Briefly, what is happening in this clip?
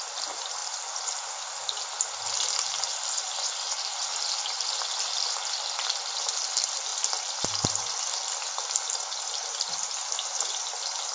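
Cubes of suran (elephant foot yam) deep-frying in hot oil in a kadhai.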